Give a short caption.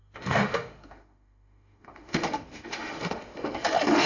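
Microwave oven door opened with a click.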